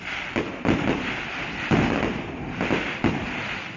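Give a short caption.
Fireworks display.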